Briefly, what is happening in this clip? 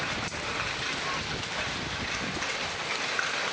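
Hailstorm with heavy rain: hailstones and rain falling thickly onto the ground, a steady, dense pattering that does not let up.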